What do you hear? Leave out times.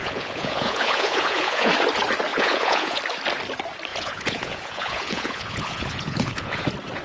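Sea water washing and lapping against the rocks of a shoreline in uneven surges.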